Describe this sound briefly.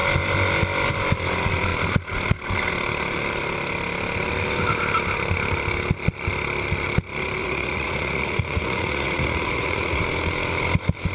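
Racing kart's single-cylinder engine running hard, heard from on board, its pitch rising and falling as the kart speeds up on the straights and slows for the corners, with several brief dips in loudness.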